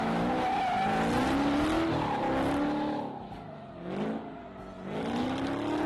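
LS3 6.2-litre V8 in a BMW E36 drift car revving hard in repeated rising sweeps as the car slides, with the rear tyres spinning and screeching on the asphalt. The engine eases off about three seconds in, then climbs again toward the end.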